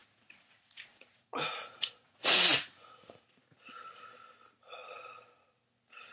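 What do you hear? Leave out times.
A man's sharp, loud bursts of breath, three of them.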